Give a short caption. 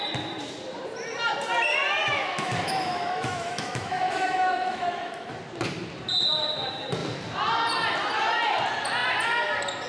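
Volleyball play on a hardwood gym court: the ball is struck and lands with sharp smacks, and athletic shoes squeak on the floor. Players and spectators talk and call out throughout, all echoing in the large gym.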